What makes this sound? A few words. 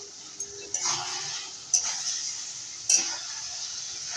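stirring pan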